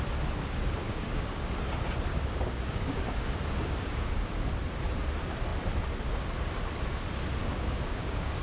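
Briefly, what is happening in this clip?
Steady rushing roar of a waterfall and its stream, with wind buffeting the microphone.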